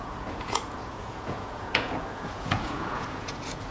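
Three sharp plastic clicks and taps as the cap is twisted off a quart bottle of motor oil and the bottle is handled over a funnel.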